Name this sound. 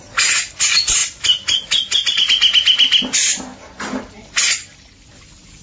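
bulbul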